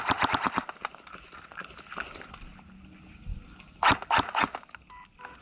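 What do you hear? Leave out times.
Airsoft electric guns firing in quick strings of shots, with sharp snapping reports.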